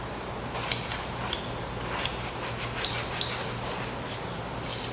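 Small hand tool scraping along the edge of a leather strap in short, soft strokes with scattered light ticks, smoothing the edge so it is even.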